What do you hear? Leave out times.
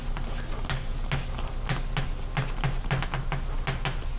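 Chalk clicking and tapping on a blackboard as a line of text is written.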